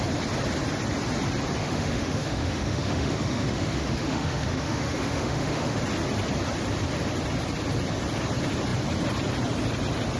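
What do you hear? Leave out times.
Muddy flash-flood water rushing in a torrent: a loud, steady rush of water.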